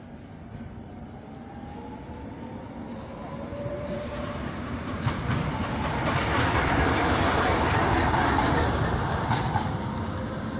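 A vehicle passing close by: a rushing noise that builds over several seconds, peaks past the middle, then eases off, with faint whining tones running through it.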